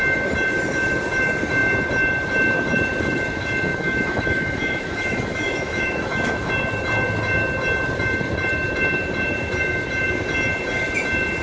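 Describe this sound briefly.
Freight train of tank cars rolling steadily through a grade crossing: a continuous rumble and clatter of wheels on rail, with a few steady high-pitched tones over it.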